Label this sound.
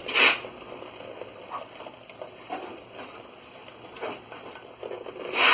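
rubbing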